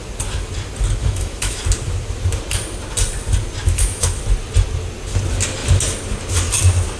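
Irregular small clicks and ticks as a metal zipper pull is worked onto continuous zipper tape by hand in a metal tea towel holder, with low handling thumps underneath. The tape is being backed out and re-fed to line up both sides evenly.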